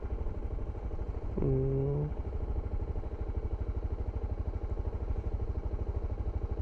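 Motorcycle engine idling with a steady, rapid low pulse while the bike stands still. A brief voiced hum from the rider about a second in.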